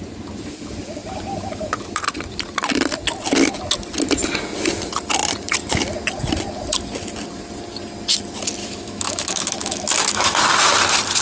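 Small hard sugar candies clicking and rustling as they are handled in the palm and picked from a plastic tray: scattered light clicks with a denser rustle about two-thirds of the way in.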